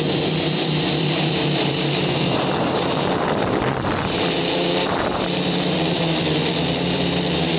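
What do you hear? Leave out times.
Multirotor drone's electric motors and propellers buzzing steadily in flight, heard up close from the onboard camera. The pitch drifts up and down as the throttle changes, over a rush of air noise.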